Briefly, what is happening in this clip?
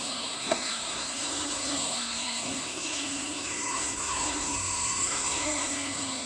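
RC model truck's electric motor and gearbox whining as the tractor unit pulls a loaded lowboy trailer, the pitch rising and falling with the throttle.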